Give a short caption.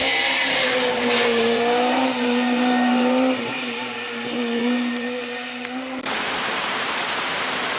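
Hill-climb racing car's engine under hard acceleration, its pitch holding high and dipping briefly a few times at gear changes.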